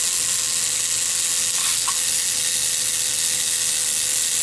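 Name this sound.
film camera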